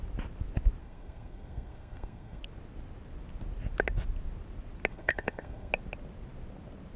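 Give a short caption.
Muffled underwater sound picked up through a GoPro's waterproof housing in a shallow stony stream: scattered clicks and knocks over a faint low rumble, bunched in two clusters.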